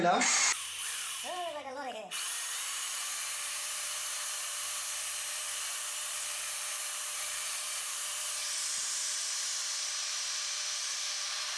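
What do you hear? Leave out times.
Cordless drill running steadily, spinning an abrasive grinding rod against the inside of a ceiling fan's rotor ring as the ring is turned by hand.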